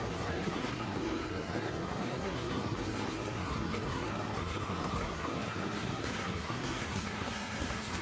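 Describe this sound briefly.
Freight train of tank cars rolling past close by, its wheels clattering steadily over the rail joints. A faint high whine comes and goes over the clatter.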